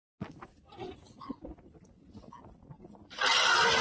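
Soft scattered animal calls, then a loud, rough elephant trumpet starting about three and a half seconds in and lasting about a second.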